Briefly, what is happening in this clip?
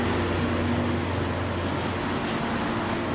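A GE U15C diesel-electric locomotive's engine idling: a steady low drone with a few humming tones above it that fade out and come back.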